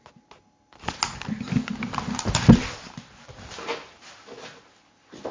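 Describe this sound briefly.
Rustling, knocks and thumps of a person getting up and moving about off-camera, handling things.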